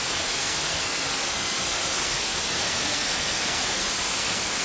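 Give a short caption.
Steady white-noise hiss from an RTL-SDR receiver tuned to an FM broadcast frequency near 98.1 MHz: the demodulated audio is only static, with no station sound coming through.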